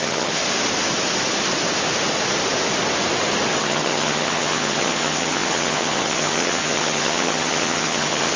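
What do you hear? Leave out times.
Mountain stream rushing over boulders and small waterfalls: a steady, unbroken rush of white water.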